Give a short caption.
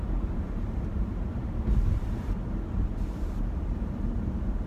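Road and engine noise heard inside a moving car's cabin: a steady low rumble, with a few louder swells or bumps.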